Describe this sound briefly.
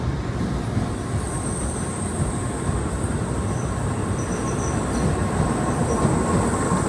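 Shinkansen trains at a station platform: a continuous rumble of a train rolling on the adjacent track.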